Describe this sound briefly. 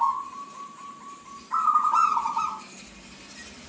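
Zebra dove (perkutut) singing its cooing, trilling phrase over and over in short bursts with brief pauses between.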